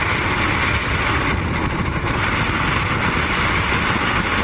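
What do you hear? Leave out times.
Freefall wind rushing over a helmet-mounted camera's microphone: a loud, steady roar of air.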